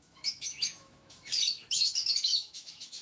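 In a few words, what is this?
lovebird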